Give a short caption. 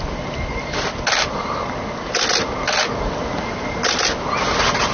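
Rooster's wings and feathers rustling: four short flaps or shakes.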